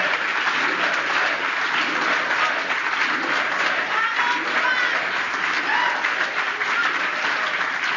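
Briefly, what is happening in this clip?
Large audience applauding steadily, with scattered voices calling out and a whistle through the clapping.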